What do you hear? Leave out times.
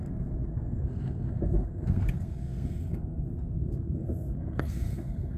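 Steady low rumble of a car's engine and tyres on the road, heard from inside the cabin while driving. A few short knocks cut through it.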